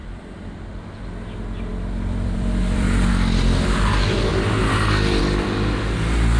分水嶺社區活動中心, Manzhou Township - On the tribe roadside
On the tribe roadside, Bird sound, Traffic sound
Manzhou Township, 200縣道